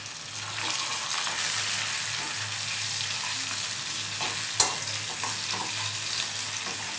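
Garlic, sliced onion and bay leaves sizzling in hot mustard oil in a steel kadai, stirred and scraped with a flat spatula. One sharp clack of the spatula against the pan about four and a half seconds in.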